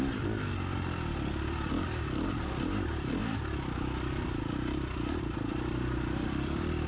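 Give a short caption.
Off-road motorcycle engine running continuously under way, its revs rising and falling again and again with the throttle.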